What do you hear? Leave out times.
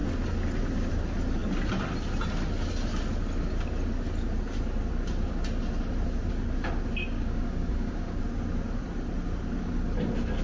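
Excavator's diesel engine running steadily, with scattered clanks and knocks of scrap metal being grabbed and shifted in a steel dump truck bed.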